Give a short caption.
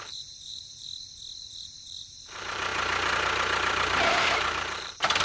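Small machine motors running steadily in several short stretches, broken by abrupt cuts. The last long stretch is a lower, even, engine-like hum.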